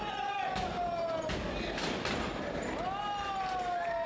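A few sharp impacts in the wrestling ring, the loudest about two seconds in, over long drawn-out shouts from the spectators.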